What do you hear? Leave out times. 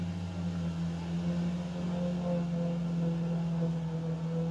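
Suzuki Jimny 4x4 engine running at steady, held revs as the vehicle pushes through deep muddy water, a constant low drone.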